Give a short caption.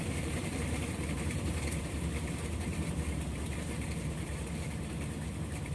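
Consul 16 kg top-load washing machine running with a steady motor hum.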